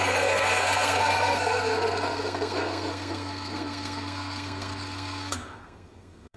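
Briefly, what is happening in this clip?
Single-serve coffee maker brewing into a ceramic mug.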